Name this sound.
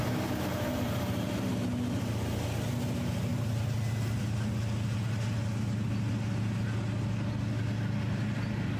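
freight train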